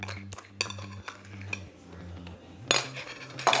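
Metal spoon clinking and scraping in a small stainless-steel bowl of mayonnaise, with light scattered taps and two louder scrapes near the end.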